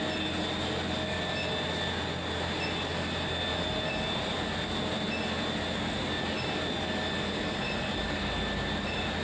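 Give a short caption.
A 70 kW induction melting furnace running under power on test. A steady high-pitched whine sits over a constant low hum.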